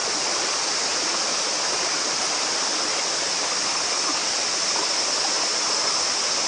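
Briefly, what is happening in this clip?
Steady rush of water from a small waterfall running down the rock into a pool, an even hiss that does not change.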